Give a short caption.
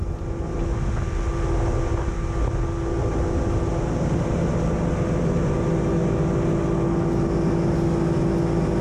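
Mercury 225 hp V8 four-stroke outboard running at steady cruising speed, with water rushing off the hull and wake.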